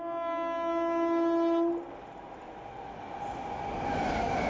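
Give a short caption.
AC Duronto Express overtaking on the adjacent track: its locomotive horn sounds one long blast that cuts off abruptly.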